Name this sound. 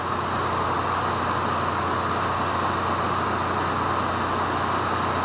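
machinery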